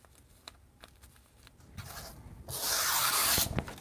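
A few faint clicks, then a rushing rustle of packaging being handled, loudest for about a second near the end.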